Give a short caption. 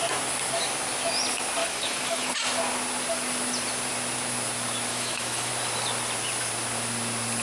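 Scattered short calls from a flock of red-breasted parakeets.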